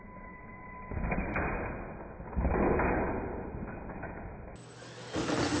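Mini RC monster truck's electric motor revving as it accelerates, with a sharp knock about two and a half seconds in as it strikes the cardboard box ramp. Near the end comes another burst of motor and tyre noise as it climbs onto the box.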